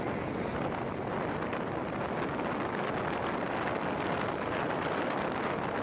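Steady rush of wind over the microphone on a moving motorcycle, with the motorcycle's engine and road noise underneath.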